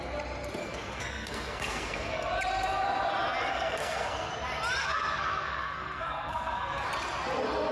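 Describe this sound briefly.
Badminton rally: rackets hitting the shuttlecock in a series of sharp, irregular clicks, with people's voices in the hall behind.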